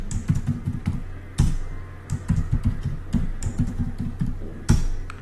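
Typing on a computer keyboard: a run of irregular key strikes entering a password, with one louder strike about five seconds in.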